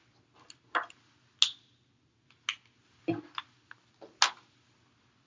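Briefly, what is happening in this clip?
Whiteboard markers handled at the board's tray: about eight scattered short clicks and taps.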